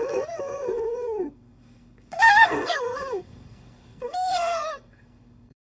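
Tame red fox being tickled, giving three wavering, whiny calls; the middle one is the loudest and the last slides down in pitch.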